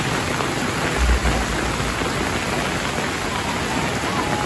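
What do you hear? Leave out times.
Steady rain falling on corrugated metal roofs and a wet concrete lane.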